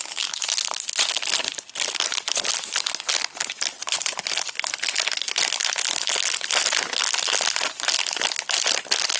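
Clear plastic packaging bag crinkling and crackling steadily as hands unwrap it, stopping just before the end.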